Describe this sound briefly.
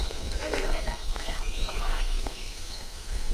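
Footsteps of people walking on an asphalt road, with short bird chirps from the roadside trees over a steady low rumble.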